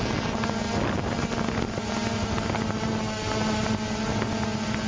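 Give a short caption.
DJI Phantom 2 quadcopter's motors and propellers buzzing steadily in flight, heard from its onboard camera, with wind noise on the microphone.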